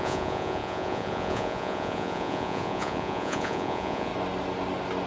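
Steady electric hum with a few faint clicks from hand work at the drill press.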